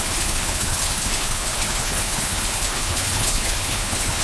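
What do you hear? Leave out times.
Steady rain falling, an even hiss with scattered tiny ticks of single drops.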